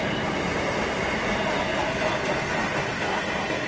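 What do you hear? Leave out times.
Double-stacked container wagons of a long freight train rolling past, wheels clattering over the rails with a high wheel squeal that comes and goes.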